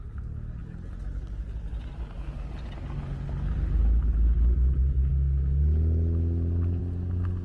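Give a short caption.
Classic cars driving past one after another on a gravel road, each engine note swelling as a car approaches and fading as it goes by, about five passes in all.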